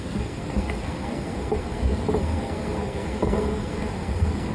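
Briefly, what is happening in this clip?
A kayak gliding through shallow marsh water, with faint water sounds along the hull. A few soft knocks come at irregular intervals.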